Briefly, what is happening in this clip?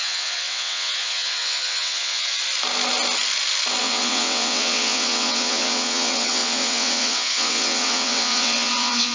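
Handheld high-speed rotary tool running with a small cutting bit, grinding a slot into the composite wing skin. The steady motor whine and grinding hiss falter briefly several times as the bit bites.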